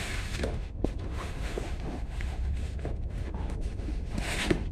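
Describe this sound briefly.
Silicone rubber mould being pulled and peeled off a cast concrete planter: rustles, scrapes and small knocks of handling.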